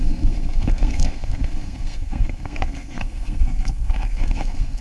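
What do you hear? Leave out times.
Mountain bike riding over a rough dirt and gravel trail: continuous rattling and knocking of the bike over bumps, tyres crunching on loose stones, with a low rumble of wind on the microphone.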